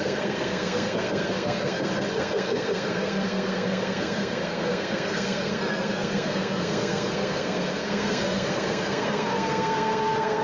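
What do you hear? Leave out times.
Loaded coal train of hopper cars rolling by: a continuous rumble of steel wheels on rail, pulsing with the clicks of the wheels over rail joints.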